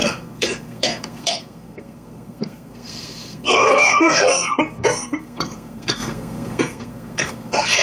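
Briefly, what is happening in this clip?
A man chewing crunchy tortilla chips.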